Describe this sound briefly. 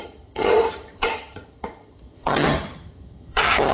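A spoon and a non-stick frying pan knocking and scraping against a plastic mixing bowl as onion is tapped out of the pan, a quick series of sharp knocks with short ringing.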